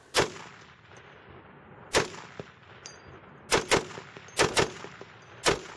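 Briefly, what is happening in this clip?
Vigilance Rifles M14 .50 BMG semi-automatic rifle firing a string of about ten shots.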